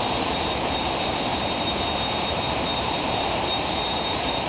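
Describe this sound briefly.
Dive-pool sparger running: air driven up through the water, a loud steady rushing hiss.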